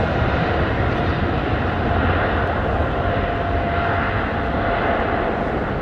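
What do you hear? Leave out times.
Boeing 777F cargo jet's twin GE90 turbofans spooling up for takeoff.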